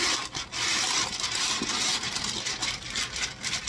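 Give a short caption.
Sheet of parchment paper being handled and crinkled.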